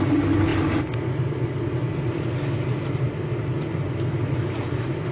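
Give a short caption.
Pork hocks simmering in a braising liquid in a pan: light bubbling and crackling over a steady low hum.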